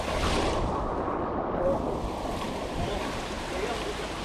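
Loud, steady rushing storm noise of the typhoon, heaviest in the deep low end, with no distinct events.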